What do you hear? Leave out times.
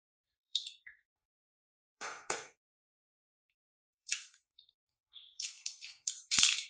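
Two eggs cracked open by hand into a glass bowl: a series of sharp clicks and crackles as the shells break and are pulled apart.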